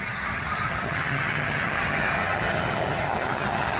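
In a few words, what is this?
vehicle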